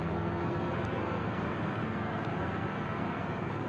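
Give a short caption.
A motor vehicle running along a city road, heard from inside the cabin: steady engine rumble and road noise.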